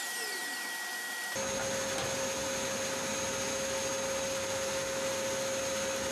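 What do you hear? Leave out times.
Table saw running with a steady whine.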